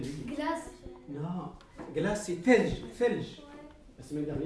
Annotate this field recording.
Some children and teacher learning arab language in the Ampère school.